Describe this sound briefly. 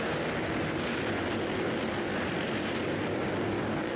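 Several racing quad ATVs' engines running hard at high revs around a dirt track, a dense, continuous engine noise.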